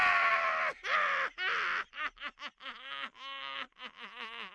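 Girls laughing hard: a long high-pitched shriek of laughter for about the first second, two shorter cries, then a quick run of ha-ha laughs that fades near the end.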